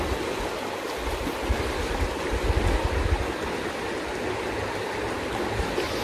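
Flowing river water, a steady rush of current, with a few low bumps about one and a half to three seconds in.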